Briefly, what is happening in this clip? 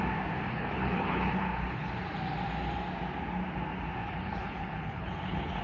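Go-karts running laps around an indoor track: a steady hum of kart motors with a whine held on one pitch throughout.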